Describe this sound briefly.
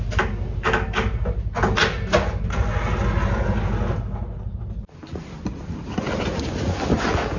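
Steady low rumble of the ferry's engines heard inside the cabin, with irregular knocks and footsteps.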